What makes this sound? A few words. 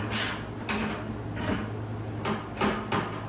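knocking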